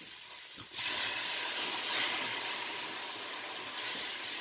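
Dry wine poured into a hot pot of frying sofrito: about a second in, a sudden loud hiss of sizzling and steam breaks out, then settles to a steady sizzle as the sauce is stirred.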